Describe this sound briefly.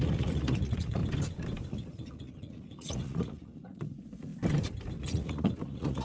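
Small 125cc mini jeep engine running as the jeep drives over rough trail.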